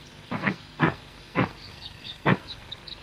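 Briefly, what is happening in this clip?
Short sharp thumps, well over a dozen at irregular spacing, with a small bird chirping high above them: a few scattered notes early.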